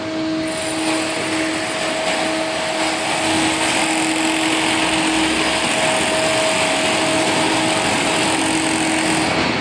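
Construction-site machinery running: a steady motor hum with a rushing mechanical noise that swells about three and a half seconds in and eases off near the end.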